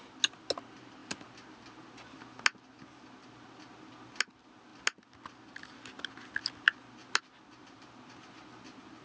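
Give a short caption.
Irregular clicks and taps of a computer mouse and keyboard, some single and some in quick runs, over a faint steady room hum.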